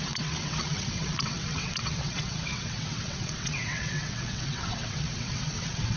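A steady low hum, with three sharp clicks in the first two seconds and a short falling chirp about four seconds in.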